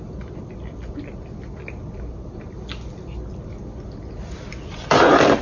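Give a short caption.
A person quietly chewing a dumpling, with faint wet mouth clicks.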